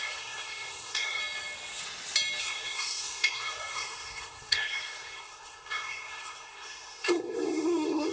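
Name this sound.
steam whistle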